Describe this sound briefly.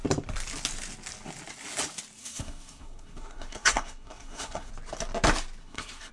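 Hands handling and opening a sealed cardboard trading-card box: irregular knocks, scrapes and crinkles of cardboard as the box is turned over and its flap pulled open.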